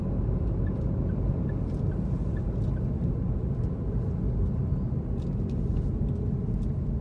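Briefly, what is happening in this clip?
Car on the move, heard from inside the cabin.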